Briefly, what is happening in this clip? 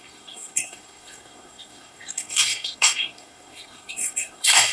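Metal forks and spoons clinking and scraping on ceramic plates in short, scattered strokes.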